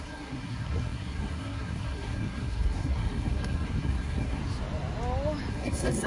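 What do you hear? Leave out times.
Car interior while driving.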